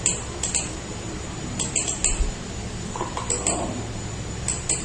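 Computer mouse buttons clicking faintly, about a dozen short clicks, many in quick pairs, over a low room hum.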